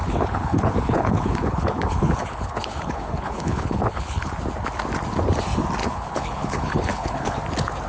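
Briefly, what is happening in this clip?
Footsteps of a person moving fast along a path, a regular series of thuds.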